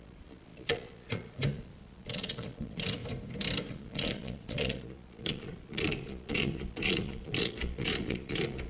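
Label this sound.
ratchet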